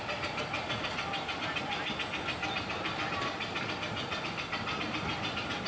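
A 12¼-inch gauge Exmoor-built steam locomotive running with a train of passenger coaches, making a fast, even, ticking beat.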